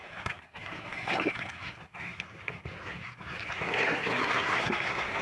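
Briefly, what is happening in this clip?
Water rushing and splashing among rocks, rising and falling in strength, with a few knocks of the camera being handled against the stones.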